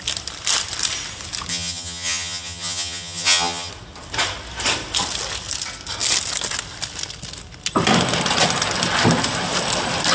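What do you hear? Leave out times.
Scattered clicks and knocks as the flow wrap machine is adjusted by hand.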